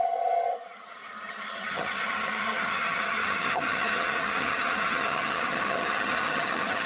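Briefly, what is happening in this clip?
Steam locomotive 60163 Tornado, an LNER Peppercorn A1 Pacific, hissing steam steadily.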